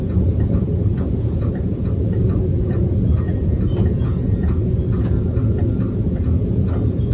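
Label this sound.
ticking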